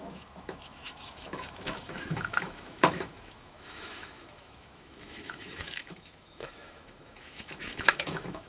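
Fine steel braid wires of a cable being picked apart and split into two bunches by hand: faint, light metallic jingling and scratching with scattered ticks.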